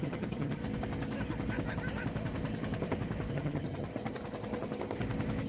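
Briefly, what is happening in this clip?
Helicopter in flight heard from inside the cabin: a steady engine hum under a loud, rapid, even beat from the rotor.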